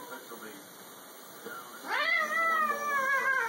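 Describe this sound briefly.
Domestic cat meowing.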